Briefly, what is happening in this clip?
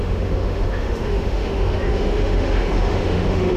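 Steady rumble of city street traffic from the road below.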